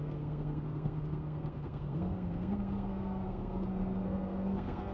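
Honda Integra Type R (DC2R) 1.8-litre four-cylinder VTEC engine heard from inside the cabin while driving, with road rumble underneath. About two seconds in, the engine note climbs in pitch as the revs rise, then holds at the higher pitch.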